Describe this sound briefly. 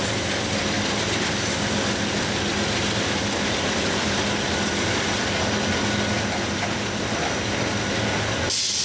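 Freight train rolling past close by: the steady rumble and rattle of loaded trash-container cars and tank cars on the rails.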